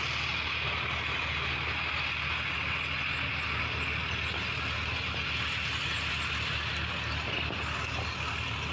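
A steady low engine hum under an even hiss, with a single sharp click about seven seconds in.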